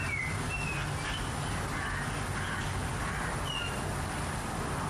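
Outdoor ambience: a steady low rumble with a few short, high bird calls, several in the first second and another a little before the end.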